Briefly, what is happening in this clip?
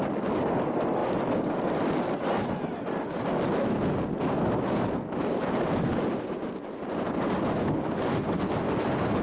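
Strong wind buffeting an outdoor camera microphone.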